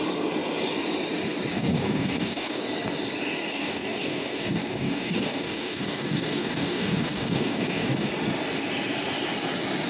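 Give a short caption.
Jet engines of an Alaska Airlines Boeing 737-900ER, its CFM56 turbofans, running with the aircraft on the ground.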